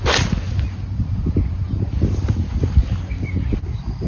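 A golf iron swung down through thick rough, striking the ball with one sharp crack about a third of a second in.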